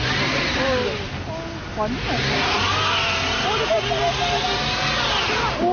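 A compact minivan stuck in snow, its engine revving and its wheels spinning on packed snow. There are two long spells of revving and spinning: one over the first second and a half, and another from about two seconds until near the end.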